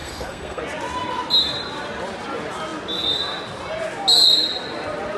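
Referee's whistle blown three times, a short blast and then two longer ones, the last the loudest, as a wrestling bout gets under way. Crowd chatter echoes through the gym.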